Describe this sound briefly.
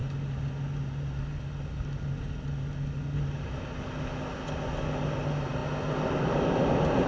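Turboprop airliner's engine and propeller heard from the cabin beside the nacelle during landing: a steady low propeller drone.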